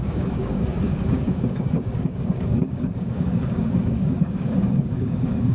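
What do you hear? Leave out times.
Narrow-gauge steam train under way, heard from aboard: the steady low rumble of the running train and its wheels on the rails.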